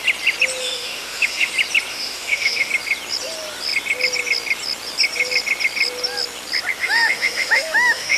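Birds chirping: quick runs of three to five short chirps repeating about once a second over soft whistled notes, with more arching calls joining near the end.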